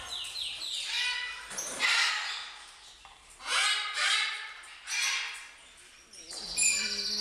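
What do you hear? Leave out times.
Parakeet calling.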